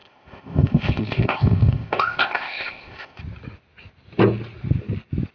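A flat metal tool scraping and knocking against a heat-softened PVC pipe as it is pried inward to free it from its glued fitting. There is a quick run of knocks and scrapes in the first half, and another sharp knock about three-quarters of the way through.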